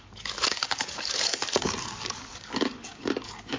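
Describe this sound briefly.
Close-miked biting and chewing. First comes the soft eating of a watermelon-slice-shaped dessert.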